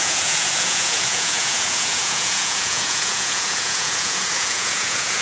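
Steady rushing hiss of a shallow stream running over rocks and trickling down a stone wall.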